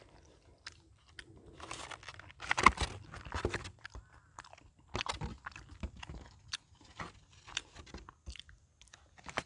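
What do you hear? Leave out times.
Paper wrapper being handled and crumpled.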